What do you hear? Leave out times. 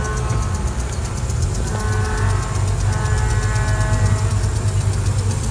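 Honey bees buzzing over an opened hive: a steady hum from the colony.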